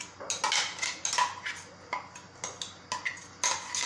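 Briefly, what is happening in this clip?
Metal spoon clinking and scraping against a steel cup and a glass bowl in irregular runs of quick taps, as a ground nut-and-spice paste is scraped out and stirred into milk.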